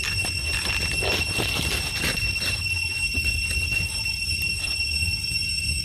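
A steady high-pitched insect drone from the surrounding trees, with dry fallen leaves rustling and crackling for the first few seconds.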